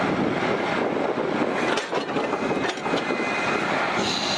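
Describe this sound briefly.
Heavy diesel engine running steadily under load as a rotator tow truck lifts a wrecked semi-truck cab on its winch cables, with a freight train rolling past.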